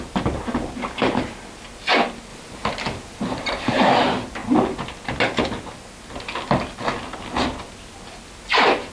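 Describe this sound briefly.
Packing tape being pulled off the roll, torn and pressed onto a cardboard carton: a string of short rips and taps.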